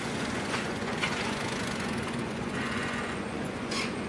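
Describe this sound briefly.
Steady rush of water spilling from a container ship's anchor hawse pipes onto the sea, over a low steady engine drone.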